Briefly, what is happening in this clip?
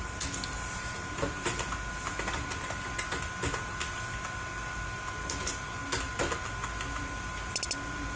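Scattered keystrokes and clicks from a computer keyboard and mouse during data entry, with two quick bursts of three clicks in a row later on. A faint steady two-note hum runs underneath.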